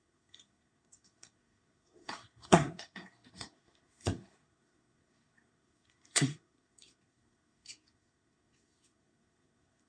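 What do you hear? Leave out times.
Unboxing handling of a phone's white cardboard box and its paper inserts.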